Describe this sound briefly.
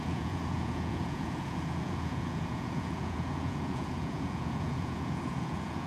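Crop Star NSG 930 combine harvester running in the field while harvesting paddy: a steady, low diesel engine drone.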